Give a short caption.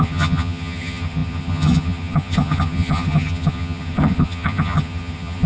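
Uneven low knocks, rubbing and water sloshing close to the microphone, with short sharp clicks now and then, while a fly rod is held bent under the pull of a hooked fish.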